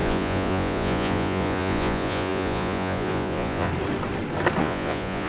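Wind rumbling on the microphone, steady throughout, with a few light clicks or rattles about four to five seconds in.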